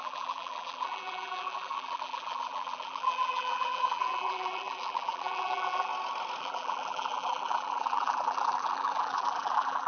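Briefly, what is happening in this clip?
Class 31 diesel locomotive sound from a model's DCC sound decoder through its upgraded speaker.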